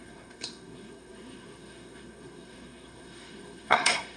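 A fork and small glass dish set down on a countertop with a sharp clatter of two quick strikes, about four seconds in. A light clink of the fork in the glass dish comes just under a second in, over a steady low hum.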